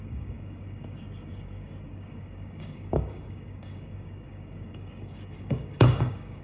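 Apple Pencil (2nd generation) tip drawing strokes on an iPad Pro screen covered with a paper-like matte film: soft scratching, not very loud, with three sharp taps of the tip, the loudest near the end.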